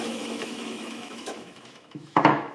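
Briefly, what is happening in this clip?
Metal lathe running steadily with a few steady tones over its noise while a lathe tool chamfers the tip of a bronze workpiece.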